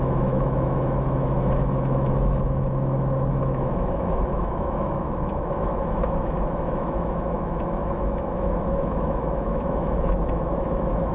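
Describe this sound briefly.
Car driving along a road: steady engine and tyre noise.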